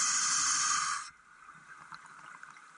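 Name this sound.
scuba regulator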